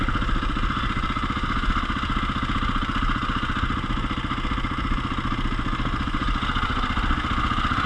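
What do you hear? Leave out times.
KTM EXC enduro motorcycle's single-cylinder engine running steadily at low throttle as the bike rolls slowly along, heard close up from onboard, with no revving.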